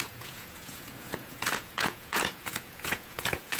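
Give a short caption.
A deck of tarot cards being hand-shuffled overhand: quick runs of light card slaps and flicks in three bursts, with short pauses between them.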